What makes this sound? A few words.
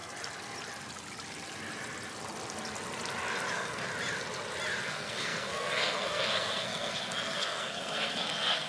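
fountain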